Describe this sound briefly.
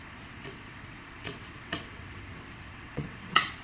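Plates knocking and clattering on a tabletop as a toddler moves steamed buns and plates around: about seven sharp knocks.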